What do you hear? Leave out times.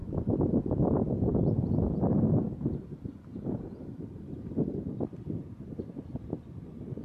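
Wind buffeting the microphone.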